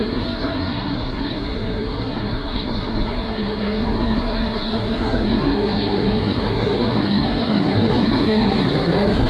怡園, 塘岐村 - Next to the park
Next to the park, Traffic Sound, Construction, Birds singing
福建省, Mainland - Taiwan Border, 15 October 2014, 14:44